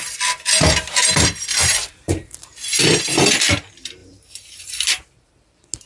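Hard objects clinking and clattering as they are handled, in a series of short knocks with quiet gaps between them.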